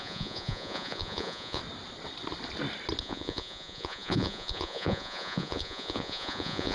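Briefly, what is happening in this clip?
Small sea waves lapping and splashing at the shoreline under a steady hiss.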